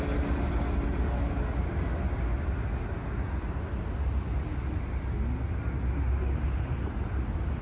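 Steady road traffic noise: a continuous low rumble of vehicles.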